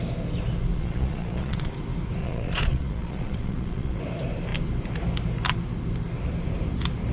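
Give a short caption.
A fillet knife works quietly through a sea bass on a cutting board, with a few sharp, isolated clicks spread through, over a steady low background hum.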